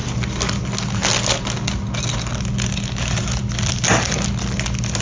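Clear plastic zip-top bags crinkling and rustling as they are handled, with one sharp click about three and a half seconds in.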